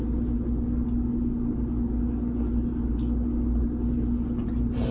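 A steady low machine hum with one constant tone and a rumble beneath it, and a short hiss near the end.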